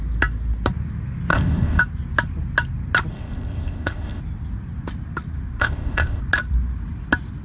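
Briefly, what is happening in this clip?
Machete chopping wooden sticks.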